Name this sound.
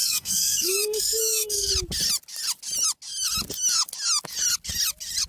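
shrike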